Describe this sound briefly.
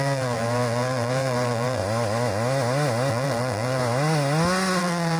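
Husqvarna 394XP two-stroke chainsaw cutting through a thick klumpit log, the engine held under load with its pitch sagging and recovering as the bar bites.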